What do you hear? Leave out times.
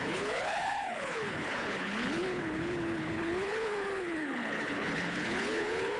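Six-inch FPV quadcopter's brushless motors (T-Motor Velox 2207 2550KV) and Gemfan 6045 propellers whining, heard from the camera on the drone, the pitch swooping up and down with the throttle.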